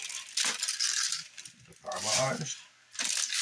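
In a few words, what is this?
knife cutting fruit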